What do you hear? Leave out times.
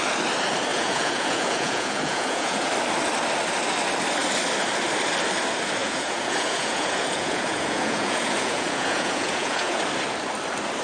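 Sea waves washing on the shore: a steady rushing that slowly swells and eases.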